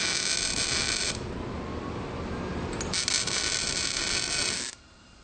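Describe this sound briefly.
MIG (wire-feed) welder laying short welds on steel go-kart motor mounts.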